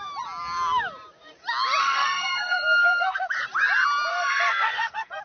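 Several riders on a water raft ride screaming and laughing together, high and overlapping, in two bouts with a short lull about a second in.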